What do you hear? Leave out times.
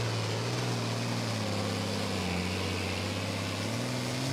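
Super Pro Farm pulling tractors' turbocharged diesel engines running flat out under load on the pull, with a steady high whistle over the engine noise.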